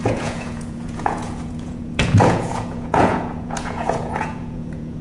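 Handling noise from a black drawstring pouch being opened and a lavalier microphone and its cable being pulled out: a string of short scuffs and rustles, loudest about two and a half and three seconds in, over a steady low hum.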